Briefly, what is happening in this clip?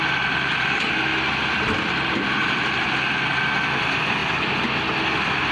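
Sumitomo crawler excavator's diesel engine running steadily as the arm and bucket work a ditch bank, with a steady high whine over the engine note.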